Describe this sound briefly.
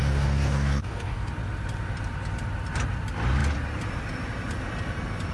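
Tri-axle dump truck's diesel engine running as the truck drives along, heard from inside the cab as a loud, steady low drone.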